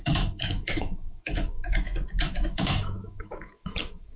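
Typing on a computer keyboard: a quick, irregular run of key clicks that thins out near the end.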